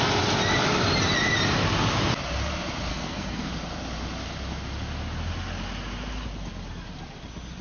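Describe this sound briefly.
Street traffic: motorcycles and motorized tricycles running past.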